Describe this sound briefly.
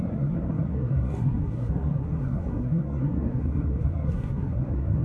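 Airliner cabin noise in flight: a steady low rumble of engines and rushing air, with a faint steady hum above it and a couple of faint clicks.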